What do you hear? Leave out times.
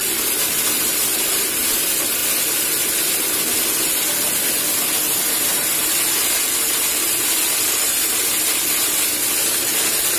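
Homemade electric corn cracker made from a biscuit tin, its motor running steadily while it grinds dried corn kernels into cracked feed.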